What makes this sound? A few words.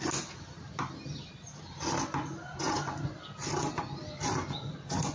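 scissors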